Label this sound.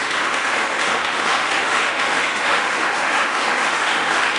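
applause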